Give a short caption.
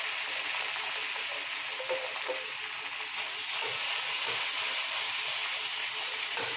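Peanut butter sauce sizzling and bubbling in a non-stick frying pan.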